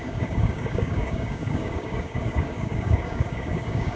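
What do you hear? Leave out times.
Marker pen writing on a wall-mounted whiteboard: faint, irregular low rubbing and knocking from the pen strokes.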